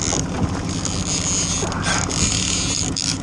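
60 hp outboard motor running steadily under way, a low even rumble, with short rattles and hissy bursts on top every so often.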